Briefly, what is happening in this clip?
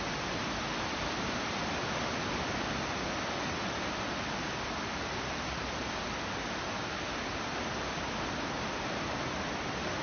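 Steady wash of surf breaking and running up a sandy beach.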